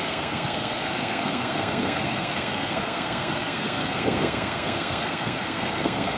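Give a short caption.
Waterfall cascading over stepped rock ledges.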